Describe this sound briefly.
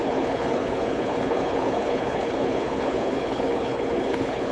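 Commercial kitchen exhaust hood fan running with a steady hum and rush of air, holding a few steady tones.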